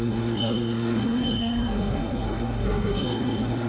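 Hydraulic power unit of a scrap metal baling press, its electric motors and pump running with a steady hum. A few short high-pitched tones come over the hum.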